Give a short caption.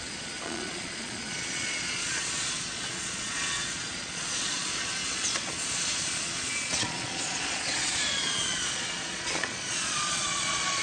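Six-station drilling machine running, its drills working short profiles, with a steady hiss and a few sharp clicks.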